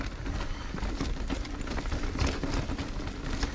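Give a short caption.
Mountain bike riding down a dirt trail: a steady low rolling rumble with constant crackle and rattle from the tyres and bike over rough, stony ground.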